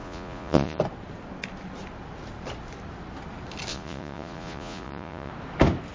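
A car door opening, with two latch clicks about half a second in, then the door shut with a single heavy thud about five and a half seconds in.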